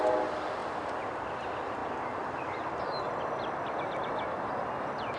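A horn sounds for about a second at the start, a single held chord, over steady outdoor traffic noise. A few faint high bird chirps come in during the second half.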